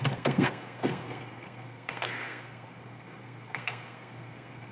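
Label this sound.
computer mouse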